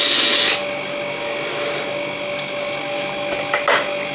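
A breathy hiss of about a second from a puff drawn on an e-cigarette, over a faint steady hum. A single sharp click comes near the end.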